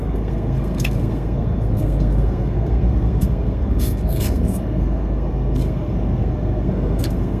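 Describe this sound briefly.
A person eating spaghetti and meatballs up close, chewing with scattered wet mouth clicks, over a steady low hum of the car's air conditioning.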